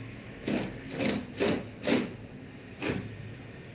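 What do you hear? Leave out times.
A scissors blade slitting the packing tape along the seam of a cardboard shipping box: a run of short scraping strokes, about five in quick succession.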